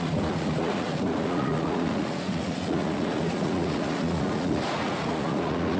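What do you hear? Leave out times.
Loud, continuous din of a correfoc: hissing, crackling hand-held firework fountains over percussion.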